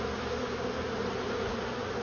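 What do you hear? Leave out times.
Many honey bees buzzing together in a steady, continuous hum from an opened hive box.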